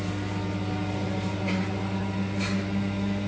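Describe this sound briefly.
Class 319 electric multiple unit's traction motors accelerating, heard from inside the carriage: a loud motor whine that slowly rises in pitch as the train picks up speed, over a steady low hum.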